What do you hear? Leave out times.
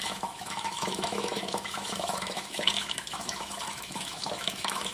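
Tap water running into a stainless steel sink and splashing over hands as they rinse orchid seedlings, washing off the agar medium from the flask.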